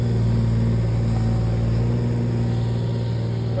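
Excavator's diesel engine running at a steady idle: a deep, even hum that does not change.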